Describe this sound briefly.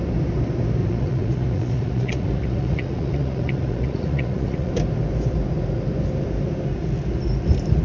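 A car's engine and tyre noise heard from inside the cabin while driving in city traffic: a steady low rumble.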